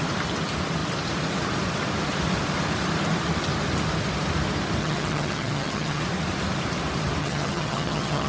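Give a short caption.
Heavy rain falling steadily, a dense, even hiss that holds the same level throughout.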